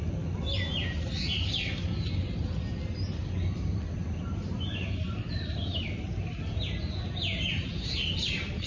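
Birds chirping: quick, high notes falling in pitch, repeated in short clusters every second or so, over a low steady hum.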